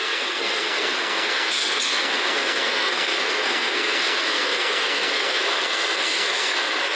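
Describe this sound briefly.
DD51 diesel-hydraulic locomotive running light past on a station track, growing louder as it comes alongside and fading as it pulls away.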